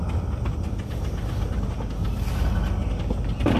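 Husqvarna Automower robot lawn mower driving over grass into its charging station, a steady low hum and rustle. Near the end it gives a short, louder rattling clatter as it reaches the dock.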